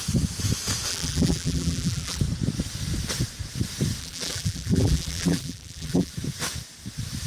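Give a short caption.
Phantom 'Mammoth Smoke' white smoke tube hissing steadily as it burns.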